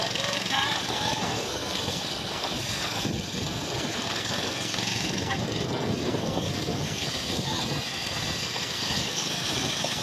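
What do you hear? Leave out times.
Motorcycle engine running steadily while riding, with heavy wind noise rushing over the microphone.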